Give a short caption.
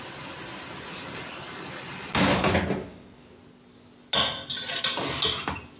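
Aluminium pressure cooker being handled.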